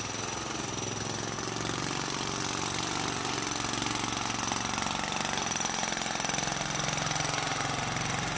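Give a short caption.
Small Lister engine of a Wrigley auto truck chugging with a rapid beat as the truck is driven around. It grows fainter as the truck moves off.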